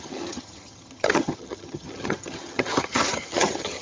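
A sheet of birch bark crackling and rustling as it is peeled off the trunk and handled: a run of irregular, sharp, dry crackles, the loudest about a second in.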